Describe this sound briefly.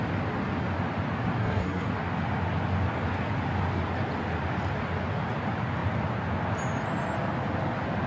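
Steady, even rumble of distant heavy construction machinery running, with no single knock or event standing out.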